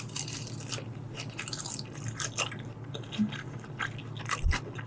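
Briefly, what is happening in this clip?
Close-miked chewing of a mouthful of tuna sashimi wrapped with greens.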